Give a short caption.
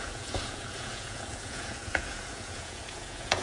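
Minced-beef and tomato pasta sauce sizzling in a frying pan while it is stirred with a wooden spatula, which knocks against the pan a few times.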